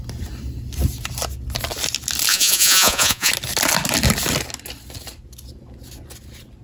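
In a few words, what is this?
card pack wrapper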